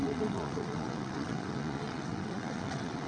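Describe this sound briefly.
Suzuki Samurai engine running steadily at idle as the jeep crawls along by itself in low-range (1:4) transfer-case gearing, a low even rumble.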